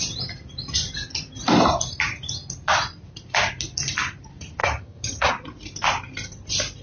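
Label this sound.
bulbul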